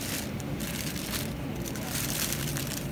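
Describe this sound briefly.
Thin plastic produce bags crinkling in irregular bursts as a bag of bell peppers is picked up and handled, over a steady low hum.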